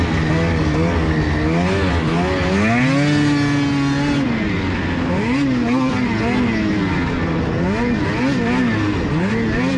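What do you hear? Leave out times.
Ski-Doo snocross snowmobile's two-stroke engine revving up and down over and over as the throttle is worked around the track.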